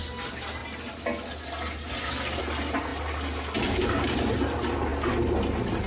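Hot water and parboiled potato chunks poured from a pot into a stainless steel colander, the water splashing and running through the holes, loudest about four seconds in.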